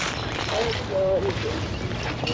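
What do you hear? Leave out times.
Outdoor ambience with brief snatches of faint, indistinct voices from people walking nearby, over a steady low rumble. Scattered light knocks run through it.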